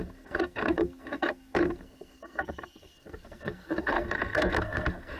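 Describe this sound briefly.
Rapid, irregular knocks, scrapes and rustling close to the RC truck's onboard camera microphone as the truck is handled.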